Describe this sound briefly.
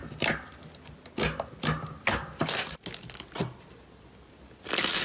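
Thick slime being squeezed, pulled and poked by hand, giving rapid sticky crackles and pops of trapped air, in busy runs broken by a couple of short pauses.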